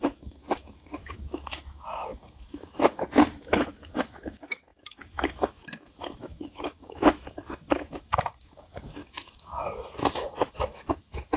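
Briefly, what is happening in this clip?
A person chewing and crunching food in a steady run of crisp crunches.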